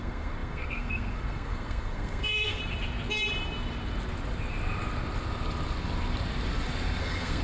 中山區永安里, Taipei city - walking in the Street
walking in the Street, Traffic Sound, Sunny mild weather
Please turn up the volume
Binaural recordings, Zoom H4n+ Soundman OKM II